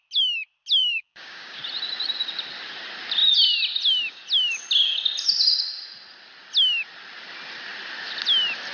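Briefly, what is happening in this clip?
Small garden songbirds calling. First come three short bursts of rapid, repeated chirps with silence between them.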